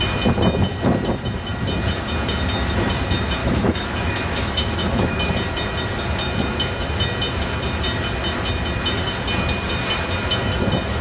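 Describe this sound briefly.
Freight train cars, a string of hopper cars, rolling past steadily: steel wheels rumbling and clattering over the rail joints.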